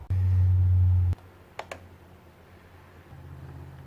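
A loud low hum that cuts in and out abruptly after about a second, followed by two quick computer mouse clicks close together.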